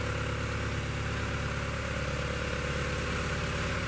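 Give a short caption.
Hitachi FH130 tracked excavator's diesel engine idling steadily.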